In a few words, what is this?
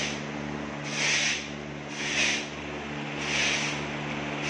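plaster scraping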